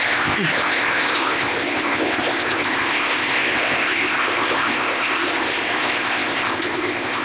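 Steady rushing of flowing stream water, with a brief falling sound about half a second in.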